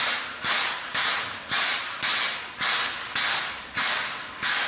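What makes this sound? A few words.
steam locomotive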